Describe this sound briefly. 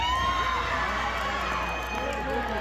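Many high-pitched girls' voices calling and shouting over one another in a large, echoing gym during a volleyball rally.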